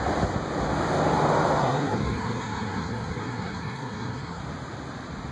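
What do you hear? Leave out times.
Wind buffeting the microphone outdoors: an uneven low rumble throughout.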